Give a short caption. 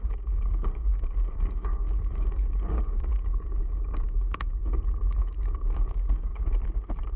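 Wind buffeting a mountain biker's action-camera microphone during a descent over a rocky trail, a loud steady rumble, with frequent rattles and knocks from the bike and mount jolting over the stones.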